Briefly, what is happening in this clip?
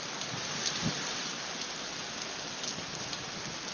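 Heavy rain falling on a wet street and pavement ahead of a hurricane, a steady hiss of rain. A few dull thumps are scattered through it.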